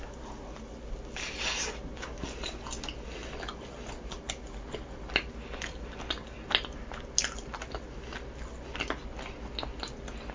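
Close-miked chewing and biting of a soft, chewy squid-ink cheese bread, with many small irregular wet mouth clicks.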